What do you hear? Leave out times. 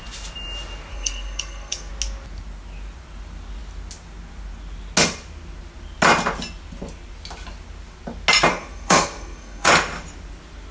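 Cleaver chopping sugarcane on a wooden cutting board.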